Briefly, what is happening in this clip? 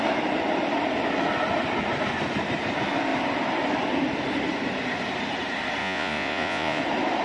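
Freight train of open-top wagons rolling past at close range: a steady rumble and clatter of steel wheels on the rails.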